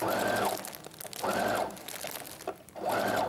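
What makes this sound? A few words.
sewing machine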